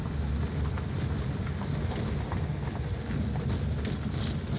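Car driving on a bumpy dirt road, heard from inside the cabin: a steady low rumble of tyres and suspension, with scattered clicks and knocks, most of them about four seconds in.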